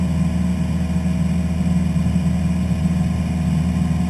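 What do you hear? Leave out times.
Single-engine piston airplane's engine and propeller running steadily in cruise, a constant droning hum heard from inside the cockpit.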